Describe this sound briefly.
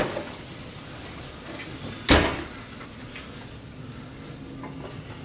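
Metal sheet pan of roasted mushrooms taken off an oven rack and set on a gas stove's grates.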